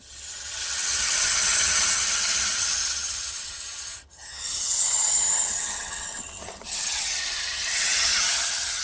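Rattlesnake buzzing its tail rattle: a continuous high hissing buzz in three long stretches, with brief breaks about halfway through and again a few seconds later.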